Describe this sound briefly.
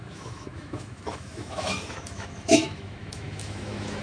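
Roadside traffic.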